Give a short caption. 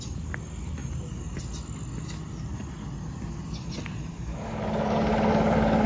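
Low, steady outdoor rumble.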